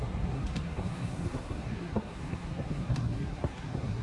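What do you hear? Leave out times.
Vehicle noise: a steady low rumble with a few faint clicks scattered through it.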